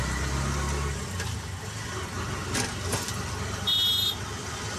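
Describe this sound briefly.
City road traffic heard from a moving auto rickshaw: steady engine rumble from the rickshaw and the vehicles around it, swelling now and then.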